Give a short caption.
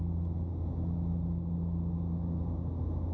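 Cabin drone of a Bombardier Dash 8 Q400's Pratt & Whitney PW150A turboprops and six-blade propellers in flight, heard from a seat beside the propeller.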